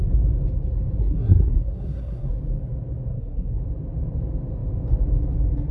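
Steady road and engine rumble inside a moving Hyundai HB20's cabin, with a brief louder thump about one and a half seconds in.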